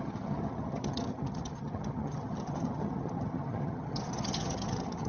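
Steady rain falling, with scattered drops ticking close by and a brief louder hiss about four seconds in.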